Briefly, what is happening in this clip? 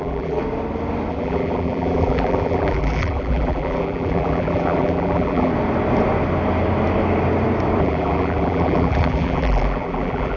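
Car driving on a wet road, heard from inside the cabin.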